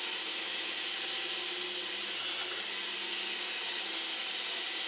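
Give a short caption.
Homemade belt grinder running steadily, a constant hiss over a steady motor hum.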